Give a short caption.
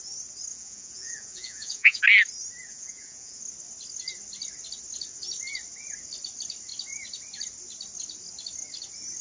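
Steady high drone of insects, with soft repeated chirps from red-vented bulbuls at the nest.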